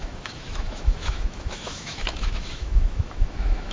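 Kraft cardstock being folded along its score lines and pressed flat with a bone folder: faint, scattered paper rustles and small clicks.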